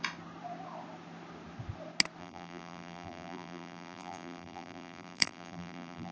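Three sharp computer mouse clicks a couple of seconds apart, the last two loudest, over a faint steady low hum.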